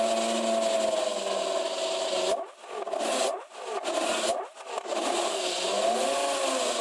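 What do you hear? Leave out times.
Porsche Carrera GT's V10 running loud and steady at the exhaust, its note wavering a little.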